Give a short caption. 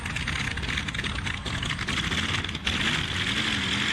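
Light Modified pulling tractor's racing engine running at low revs.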